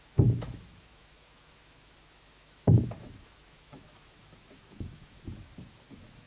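Two steel-tip darts striking a Winmau Blade 6 bristle dartboard, each a sharp thud about two and a half seconds apart. Then comes a run of small clicks and scrapes as the darts are pulled out of the board.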